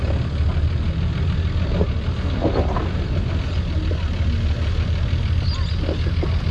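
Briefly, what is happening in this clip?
Off-road 4WD's engine running steadily at low revs while the truck backs down a steep dirt hill climb after failing to make the top.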